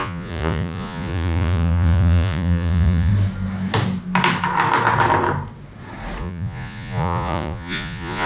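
Pencil work on a paper shoe pattern laid on a table: light clicks and taps, one sharp tap about four seconds in, then a short stretch of pencil scratching on the paper. A low steady hum sits underneath for the first few seconds.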